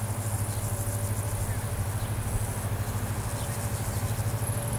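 The diesel engine of EGM621, a General Motors-engined rebuild of a Romanian LDE2100 diesel-electric locomotive, working as it approaches: a low pulsing drone growing slowly louder. Insects buzz high-pitched on and off.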